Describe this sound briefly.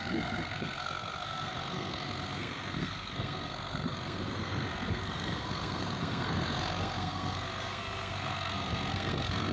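Diesel engine of a 640 tractor running steadily under load as it pulls a tillage implement across the field. Wind buffets the microphone a few times.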